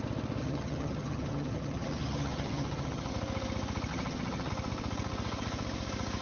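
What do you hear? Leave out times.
Engine-driven homemade circular saw bench running steadily while its large blade rips a log lengthwise.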